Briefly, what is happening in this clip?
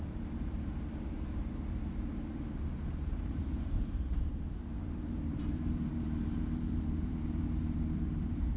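Car engine and road rumble heard from inside the cabin while driving through city traffic, the engine note shifting up and down with speed.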